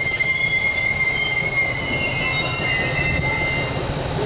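JR Kyushu KiHa 220 single-car diesel railcar squealing as it slows to a stop, several high-pitched tones that waver and die away about three and a half seconds in, over the low rumble of its diesel engine.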